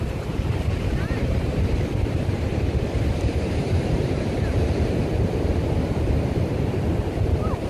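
Wind buffeting the microphone over the steady wash of ocean surf.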